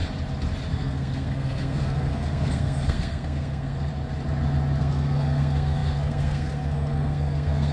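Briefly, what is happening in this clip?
Scania L94UB city bus with a ZF Ecomat automatic gearbox under way, heard from inside the passenger saloon: a steady engine and drivetrain drone with road noise.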